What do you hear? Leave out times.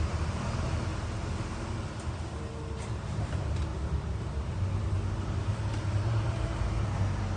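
Inside a double-decker bus as it drives: a steady low engine and road rumble that swells and eases.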